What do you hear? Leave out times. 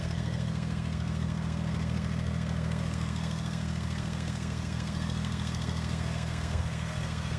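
International 234 Hydro tractor's three-cylinder diesel engine running at a steady speed.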